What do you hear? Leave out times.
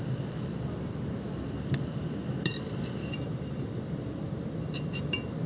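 Cutlery clinking against dishware while a poke bowl is eaten: about nine scattered short clinks.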